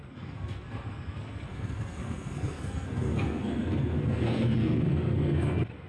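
A low rumbling noise that grows louder over several seconds and cuts off abruptly about five seconds in.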